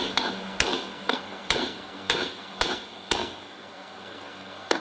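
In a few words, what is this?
hammer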